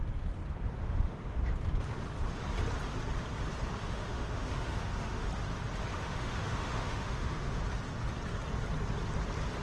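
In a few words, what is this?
wind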